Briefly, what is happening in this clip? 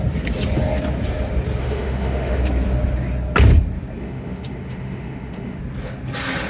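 Low rumble of a minivan heard from inside the cabin.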